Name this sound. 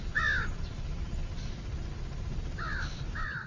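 crow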